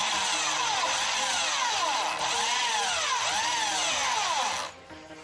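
Corded Bosch electric drill running for about five seconds, its whine rising and falling in pitch as the trigger is eased and squeezed, then stopping abruptly.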